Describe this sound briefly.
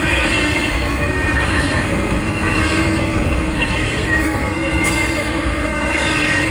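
Double-stack intermodal freight train's cars rolling past at steady speed: a continuous rumble of wheels on rail with a thin high squeal of wheels over it.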